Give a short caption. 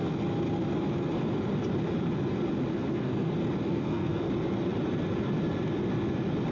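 Boeing 777-200ER's Pratt & Whitney PW4074D turbofans running at a steady low thrust, heard from inside the cabin over the wing as the jet rolls on the ground: an even, heavy hum and rush.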